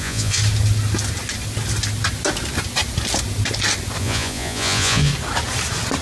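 Scattered faint clicks and taps, a dozen or so irregular light knocks, over a low steady hum.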